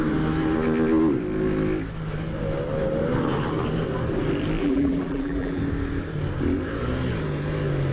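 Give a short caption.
Motorcycle engines running and revving, the pitch rising and falling again and again over a steady engine drone.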